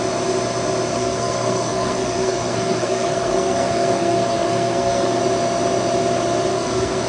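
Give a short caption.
Metal lathe running under automatic power feed, turning down a metal bar on an outside-diameter pass: a steady machine hum with a few held tones from the spindle drive and gearing.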